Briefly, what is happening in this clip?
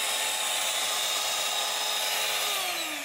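Electric hand mixer whipping a thick white cream, its motor whining steadily.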